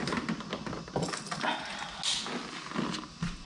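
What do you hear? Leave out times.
Clicks and rustles of a fishing rod and reel being handled as a lure is freed from the line.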